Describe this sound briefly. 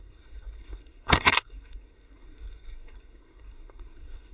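Ride noise from a downhill mountain bike heard on a helmet camera: the bike rattling over stone paths, steps and cobbles, with wind rumbling on the microphone.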